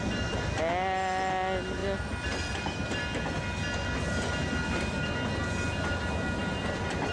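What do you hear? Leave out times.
VIA Rail passenger coaches rolling past on the rails with a steady, loud rumble and wheel clatter.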